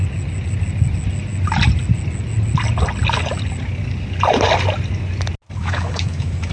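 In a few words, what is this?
water splashing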